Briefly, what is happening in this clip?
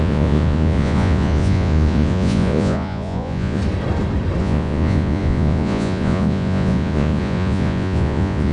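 Freight cars of a CSX mixed train (autoracks, tank cars and lumber-loaded flatcars) rolling steadily past on the climb, with a continuous rumble of steel wheels on rail and clickety-clack over the joints.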